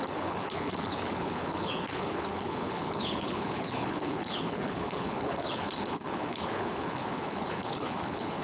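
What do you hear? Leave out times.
Northern cardinal giving short, sharp, high chip notes at irregular intervals.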